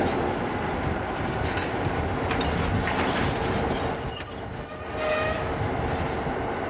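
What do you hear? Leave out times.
Diesel locomotives running with a steady, droning engine sound.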